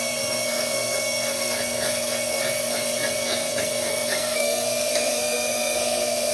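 Small clockmaker's lathe motor running at a steady whine, with light, regular filing strokes on the spinning end of a clock wheel arbor. The stump of a clipped-off worn pivot is being filed flat before it is center-drilled for a new pivot wire.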